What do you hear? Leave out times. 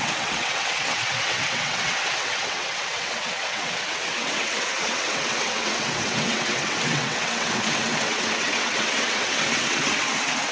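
Motorised Lego train running on plastic track: a steady whirring hiss of motor and wheels that swells slightly and eases as the train passes near and away.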